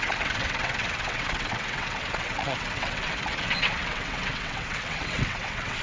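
Diesel engines of loaded light 4x4 dump trucks running as they climb a muddy road, a steady low drone.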